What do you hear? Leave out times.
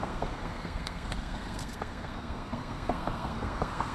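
A car passing on the road.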